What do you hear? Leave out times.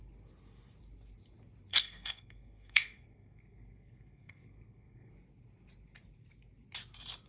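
3D-printed plastic gravity knife fidget toy flicked open and shut by hand: sharp plastic clicks and snaps as the blade slides out and locks, coming singly and in quick pairs with pauses between.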